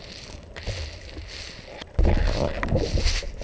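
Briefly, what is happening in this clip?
Underwater rushing water noise coming in swells.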